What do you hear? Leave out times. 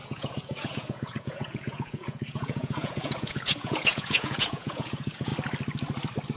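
Shallow river water running and trickling over stones, with splashing as a baby monkey is dipped and washed in it by hand.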